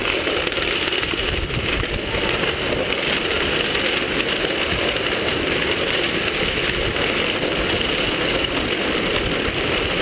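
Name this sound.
drift trike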